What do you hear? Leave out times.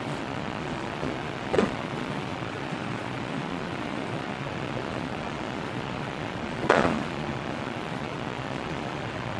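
Padded sparring sticks striking each other and the fighters in stick-fighting sparring.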